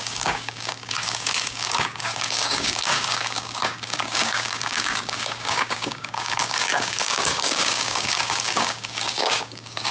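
A white envelope and the plastic wrapping inside it crinkling and rustling in irregular crackles as hands pull the packaging open.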